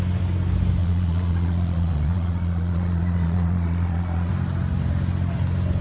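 City street ambience dominated by a steady low hum from a motor vehicle engine running, unchanging throughout.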